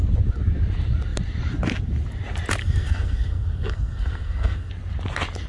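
Steady low outdoor rumble with about six short, sharp snaps spread through it.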